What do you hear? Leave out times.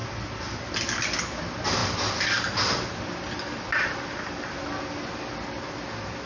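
Wooden spoon knocking and scraping against a stainless steel mixing bowl as eggs are stirred into a thick chocolate batter.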